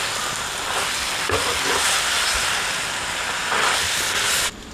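Pork pieces sizzling in hot oil and dark sauce in a pan while being stirred with a wooden spatula, with scraping and a sharp knock of the spatula against the pan about a second in. The sizzling cuts off suddenly near the end.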